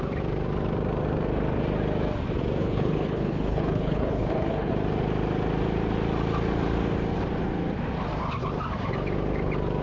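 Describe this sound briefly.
Go-kart engine running hard, heard from on board.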